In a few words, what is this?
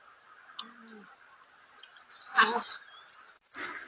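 bird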